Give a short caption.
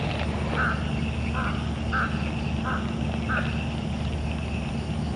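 Frogs croaking at a swamp pond.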